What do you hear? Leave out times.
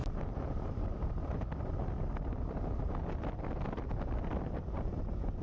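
A motor vehicle travelling, a steady engine and road rumble under a haze of noise.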